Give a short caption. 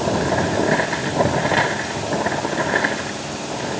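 Air-lift discharge from a well being cleaned with compressed air: air and water spray sputtering out of a PVC elbow on a one-inch pipe, a steady hiss broken by irregular gushes.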